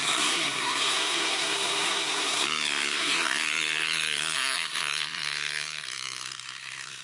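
Motocross bike engine revving with the bike held in place, then accelerating hard away, its pitch climbing and dropping back at each gear change, and fading near the end as the bike moves off.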